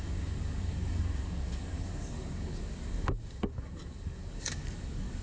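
Steady low engine rumble echoing in a vaulted canal tunnel, with a few sharp clicks, the loudest two close together about halfway through.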